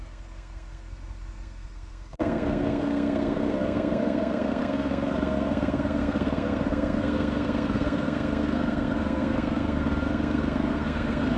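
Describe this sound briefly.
Dirt bike engine running.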